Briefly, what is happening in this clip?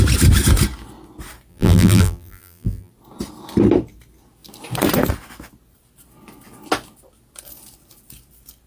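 Sticky lint roller rolled back and forth over a card mat, its adhesive sheet crackling and rasping in long stretches with short pauses.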